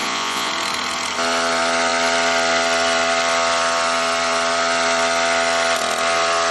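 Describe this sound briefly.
Small gas engine of a backpack power sprayer running steadily while sealer is sprayed.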